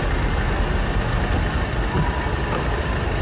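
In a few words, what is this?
car engine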